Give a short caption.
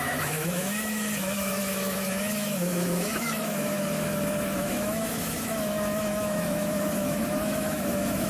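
FPV racing quadcopter's motors and propellers whining, heard up close from a camera mounted on the drone.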